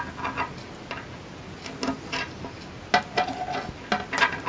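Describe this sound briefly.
Knitting needles clicking and tapping together as stitches are worked, in faint irregular clusters of small clicks with short pauses between them.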